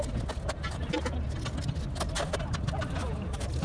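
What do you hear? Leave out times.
Irregular clinks and knocks of greasy metal truck gearbox parts being handled and set down in a metal tray of oil, over a steady low rumble.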